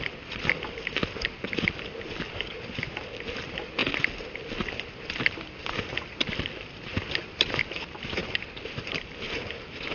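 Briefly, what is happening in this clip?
Shallow, low-running creek babbling over rocks.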